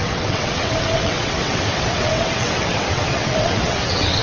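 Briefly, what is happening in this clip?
Outdoor natural ambience: a steady background hiss.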